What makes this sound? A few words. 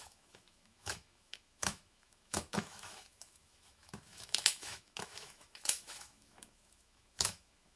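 slime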